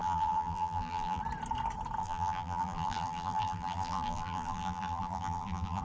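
Coffee trickling in a thin stream into a camp mug, making one steady tone with small ticks and drips over it; it starts just before and stops just after.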